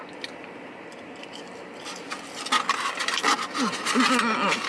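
Crunching and chewing of crispy crinkle-cut fries: a quick run of sharp crunches beginning about halfway through, with a few brief sounds of the eater's voice near the end.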